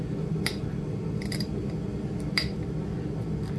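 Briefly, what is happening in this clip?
Flakes snapping off the edge of a raw flint point under a hand-held pressure flaker.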